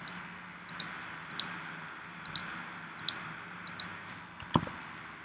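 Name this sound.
computer mouse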